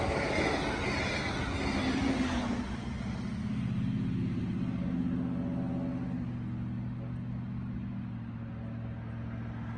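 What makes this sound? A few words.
train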